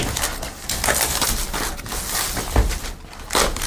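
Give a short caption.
Panini Prizm trading-card box being opened: its wrapping and cardboard crinkled and torn, with faint scattered rustles and taps.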